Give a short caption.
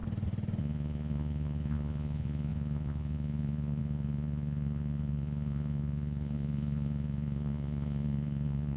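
The riders' own small motorcycle engine running steadily at cruising speed.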